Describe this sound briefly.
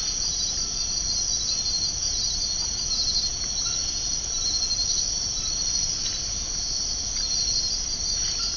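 Night insect chorus: a dense, steady, high-pitched pulsing trill from many insects, with faint scattered ticks and rustles.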